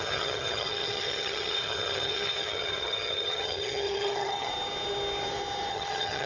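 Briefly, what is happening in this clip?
Dirt Devil Quick Flip Pro cordless handheld vacuum running steadily: an even rush of air with a steady motor whine as it sucks up dirt from car seat upholstery and floor carpet.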